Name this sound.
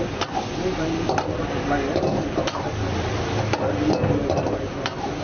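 stir-frying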